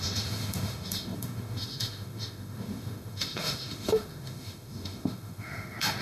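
Handling of a small brass lighter: scattered light clicks and taps of fingers and metal, with a few sharper clicks, the loudest about three and a half seconds in and another near the end.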